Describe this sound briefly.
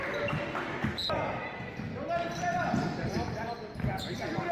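Echoing gym sounds of a basketball game: a basketball bouncing on the hardwood court amid indistinct shouting and chatter from players, coaches and spectators.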